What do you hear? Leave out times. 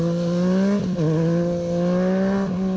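Yamaha MT-09's 847 cc inline-three through a full Termignoni Relevance carbon exhaust with no catalytic converter and no dB-killer. It idles.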